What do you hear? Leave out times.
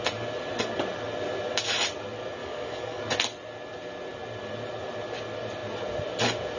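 Stick (arc) welding on a steel tube frame: a steady buzzing hiss from the arc, broken by irregular sharp cracks.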